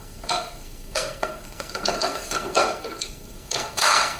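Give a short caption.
A filament spool and its spool-holder parts being handled and fitted together: scattered light clicks and knocks.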